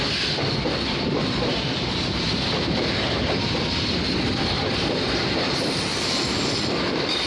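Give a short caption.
Container freight train passing close by.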